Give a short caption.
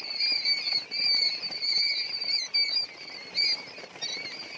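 A brood of newly hatched quail chicks peeping.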